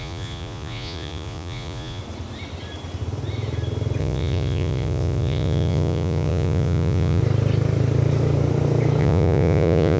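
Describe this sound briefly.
Birds chirping in quick runs of short, repeated high notes over a steady low droning rumble.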